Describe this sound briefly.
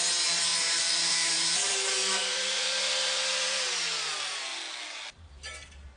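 Electric angle grinder with an abrasive disc grinding lightly over fresh flux-core welds on thin sheet steel, taking down the high spots: a steady motor whine under gritty rubbing.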